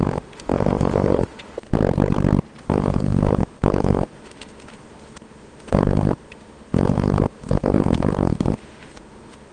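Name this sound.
hammer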